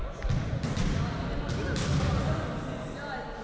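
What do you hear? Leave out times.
Volleyball play in a large gym hall: sharp hits and slaps on the ball and the ball bouncing on the floor, under players' voices and calls.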